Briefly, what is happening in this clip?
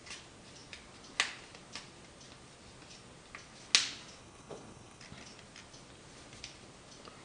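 Sheet of paper being folded and its crease pressed by hand: scattered faint crinkles and ticks.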